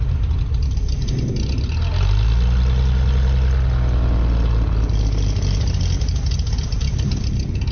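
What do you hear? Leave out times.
Zenith STOL 750 light aircraft's engine and propeller running at low taxi power.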